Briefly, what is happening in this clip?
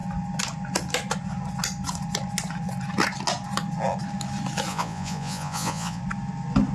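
Handling noise of a cardboard box and paper packaging being opened and a coiled microphone cable being pulled from its tray: scattered rustles, taps and clicks, with several louder snaps and scrapes, over a steady faint hum.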